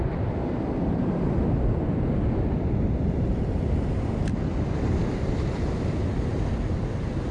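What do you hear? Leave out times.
Ocean surf breaking and washing over a rock ledge, with wind buffeting the microphone. The sound is a steady, loud rush.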